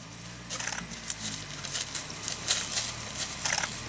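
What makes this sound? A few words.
ambience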